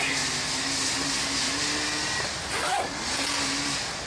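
Small engine of yard-work equipment running with a steady drone, dipping a little in pitch about halfway through and coming back up near the end.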